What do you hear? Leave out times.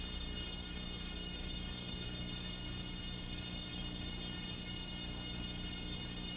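Steady static hiss from a blank stretch of videotape, strongest in the highs, with a low hum and faint fixed tones underneath.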